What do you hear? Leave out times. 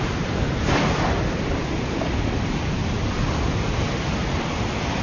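Heavy thunderstorm.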